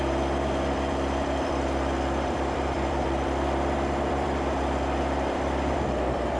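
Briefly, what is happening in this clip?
Ford 2300 cc four-cylinder engine running on a Pantone GEET fuel processor, starting up.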